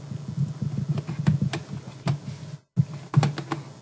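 Irregular clicks and taps at the lectern, of the kind made by typing and clicking on the presentation computer, over low, muffled knocking picked up by the microphone. The sound cuts out briefly just before three seconds in.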